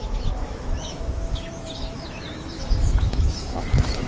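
Small birds chirping and twittering in quick, varied calls over a low rumble, with a couple of soft knocks near the end.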